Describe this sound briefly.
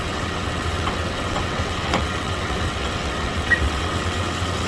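Piston pin-honing machine's motor running steadily, a constant low hum with a faint whine, while piston pin bores are honed.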